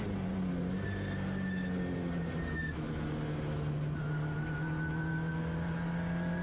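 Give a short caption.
Volkswagen Golf Mk1 race car engine, heard from inside the car, running hard at high, steady revs. The revs drop briefly a few times.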